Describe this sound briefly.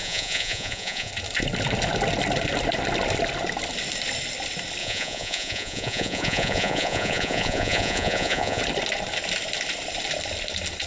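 Scuba diver's regulator breathing underwater.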